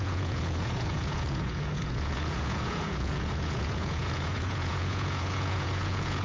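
IMCA stock car's V8 racing engine at speed, heard loud from inside the cockpit; its pitch drops for a moment about two seconds in and climbs back.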